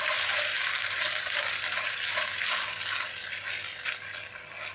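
Chili-tomato sauce sizzling in hot oil in a non-stick wok while a silicone spatula stirs it, a steady hissing sizzle with light stirring strokes.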